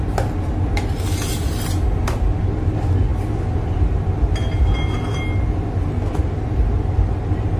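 A metal palette knife scrapes and smooths whipped cream on a cake, with scattered light clicks and scrapes as the blade and hands touch the cake turntable. A steady low rumble runs underneath.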